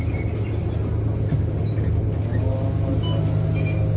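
City bus idling at a stop, a steady low engine hum heard from inside the cabin.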